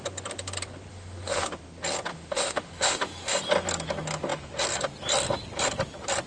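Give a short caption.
Hand ratchet clicking as a screw is loosened: a quick run of clicks.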